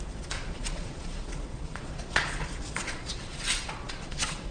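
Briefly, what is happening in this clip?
Hardcover picture book being handled and opened, paper rustling as the pages turn, with scattered light clicks and taps.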